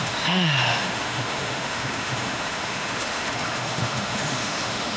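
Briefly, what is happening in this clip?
Shallow mountain creek running over rocks: a steady, soft rush of water.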